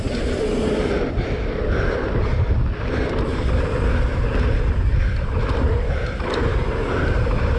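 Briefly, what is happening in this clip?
Wind buffeting an action camera's microphone over the steady rumble and rattle of a mountain bike riding fast down a dirt trail.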